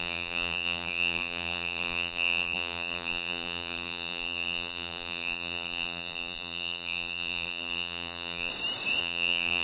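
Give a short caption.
A summer-night chorus of crickets: one insect gives an unbroken high trill, another pulses at an even rhythm above it, and short repeated chirps sound just below, over a soft steady hiss.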